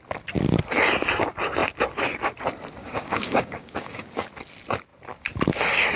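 Close-miked eating sounds: wet chewing and smacking with crunchy bites as a mouthful of rice and pork is chewed.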